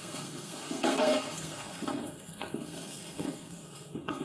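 Wooden spatula stirring and scraping hot, frothy milk-and-milk-powder rabdi in a black pan, with a faint sizzle from the hot milk. There is one louder knock of the spatula against the pan about a second in, and a few lighter taps later.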